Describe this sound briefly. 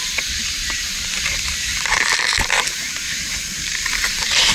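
Rustling and handling noises as a knife is taken out of a cloth drawstring bag and turned over in its sheath.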